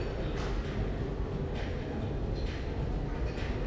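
Busy indoor concourse ambience: a steady low rumble with indistinct crowd chatter.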